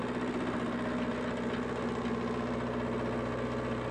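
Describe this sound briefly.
Milling machine running with a face mill cutting the edges of steel plates clamped in a vise.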